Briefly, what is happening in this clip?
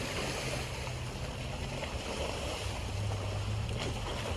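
Jeep Wrangler's engine running at low revs as it crawls over a rough dirt trail.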